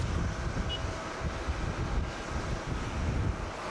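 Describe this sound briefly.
Strong gusty wind buffeting the microphone, over the steady jet engine noise of an ANA Boeing 767 on final approach just before touchdown.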